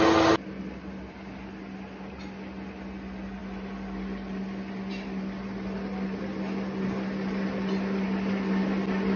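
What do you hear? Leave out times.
Metal lathe running, spinning a steel pin, with a steady mechanical hum.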